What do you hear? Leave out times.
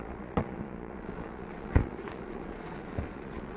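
Cardboard shoe box being handled and opened: four sharp knocks and taps.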